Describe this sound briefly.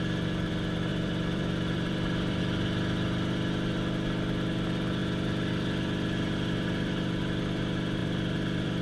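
Small helicopter in cruising flight, heard from inside the cockpit: the steady hum of the engine, transmission and main rotor with many layered tones, holding an even level.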